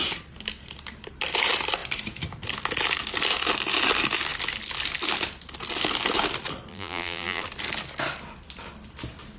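Clear plastic wrapper on a stack of football trading cards crinkling as it is torn open and pulled off, in a run of loud crinkles that die down near the end.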